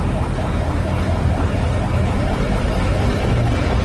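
Steady low engine rumble heard from inside a car's cabin.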